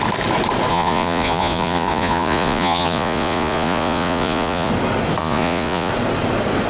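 Spoon working in a bowl of egg drop soup: small clinks and dripping, with one sharper clink about five and a half seconds in.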